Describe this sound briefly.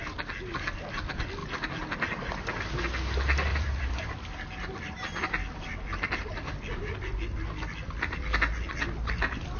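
Ducks on a lake quacking at irregular intervals.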